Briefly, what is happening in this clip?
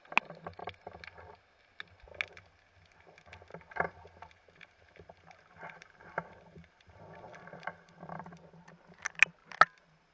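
Underwater sound picked up by a camera housing.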